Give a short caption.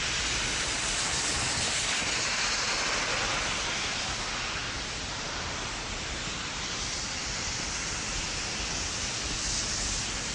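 Rainy city street.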